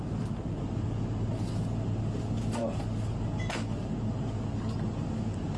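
Steady low hum of supermarket refrigerated display shelves, with a few small clicks and rustles of packaged groceries being taken off the shelf; the sharpest click comes about three and a half seconds in.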